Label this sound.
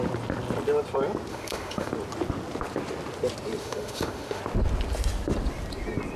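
voices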